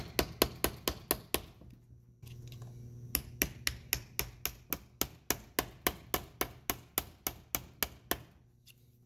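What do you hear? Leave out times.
Hammer tapping a punch into the stuck shifter detent sleeve bushing of a ZF S5D 320Z gearbox.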